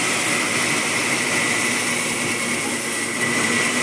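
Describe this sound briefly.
Large vertical band saw running and cutting through a big log: a steady, loud whine and hiss.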